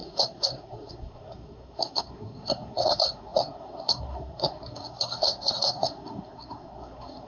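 Megaminx puzzle being turned fast: quick runs of sharp plastic clicks and clacks as its faces snap round, with short pauses between the runs and a quieter stretch near the end.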